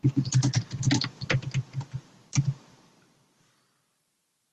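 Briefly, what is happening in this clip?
Computer keyboard being typed on in quick runs of keystrokes, entering a search query.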